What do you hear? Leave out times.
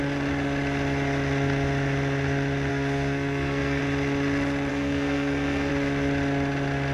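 Sport Cub RC model airplane's motor and propeller running at a steady, even pitch in flight, heard close from a camera mounted on the plane.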